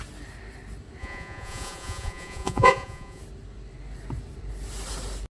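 2016 Citroën C4 Picasso's horn giving one short beep about halfway through, over a low steady cabin rumble.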